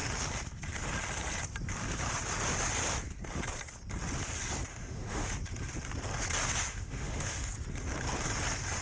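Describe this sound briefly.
Ski edges scraping over firm groomed snow.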